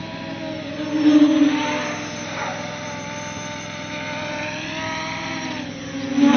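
A quadcopter's electric motors and 8-inch propellers whine in flight, the pitch gliding up and down with throttle, and swell louder twice, about a second in and near the end. It is flying with lowered gains, and the oscillation sound in the motors is gone.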